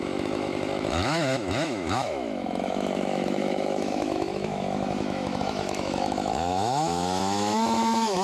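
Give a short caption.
Chainsaw cutting into a large redwood trunk, its engine pitch repeatedly rising and dropping as the bar is worked in the cut.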